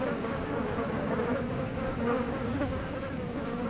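A steady, insect-like buzzing drone that wavers a little in pitch.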